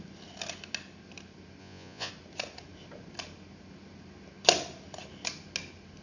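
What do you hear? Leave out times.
Sharp plastic clicks from a toy tool being pressed and worked against a plush toy.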